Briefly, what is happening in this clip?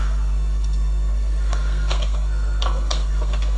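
Computer keyboard typing: light, irregular key clicks, over a steady low electrical hum.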